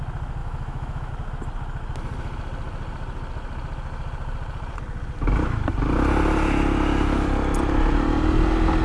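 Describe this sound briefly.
Honda ADV 150 scooter's single-cylinder engine idling.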